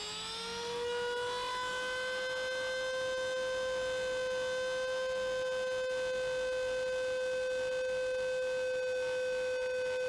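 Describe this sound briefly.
Align T-Rex 450 electric RC helicopter's motor and rotor drivetrain spooling up, heard from a camera mounted on the helicopter.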